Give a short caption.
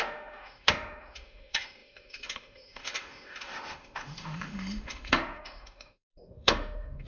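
Hammer stapler driving staples through house wrap into the wall sheathing.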